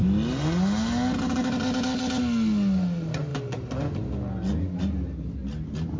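C7 Corvette's V8 revved once: the pitch climbs for about a second, holds, then falls back about three seconds in. A scattering of sharp cracks follows.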